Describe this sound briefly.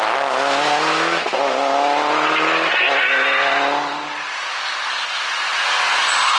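Rally cars at full throttle, one after another, with engines revving hard, rising in pitch through each gear and dropping on the lift or shift, and tyres squealing and skidding.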